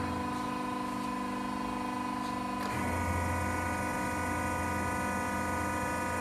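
Bendmak PRO80 three-roll section bender running with a steady hum while rolling a 50x50x5 stainless steel angle. A sharp metallic clank rings out at the start, and the hum changes pitch about two and a half seconds in.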